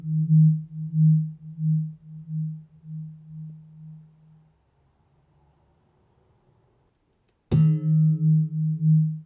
Sound effects > Objects / House appliances
Shovel gong 2
Nice sounding shovel Recorded with zoom H2n, edited with RX